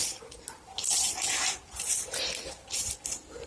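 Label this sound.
footsteps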